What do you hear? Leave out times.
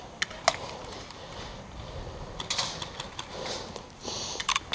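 Scattered sharp clicks and ticks at irregular intervals, over soft rustling of clothing and gear.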